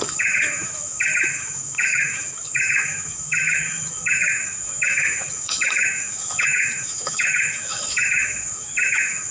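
Forest wildlife chorus: a short buzzy call repeating steadily about twice a second over a continuous high insect drone, with one sharp click about five and a half seconds in.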